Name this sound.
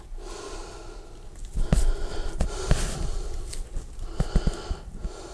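breathing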